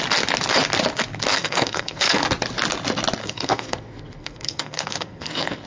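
Foil wrapper of a Panini Luxury Suite hockey card pack being torn open and crinkled by hand: a dense run of crackling for about four seconds, then fainter, scattered crinkles as the cards are drawn out of the opened wrapper.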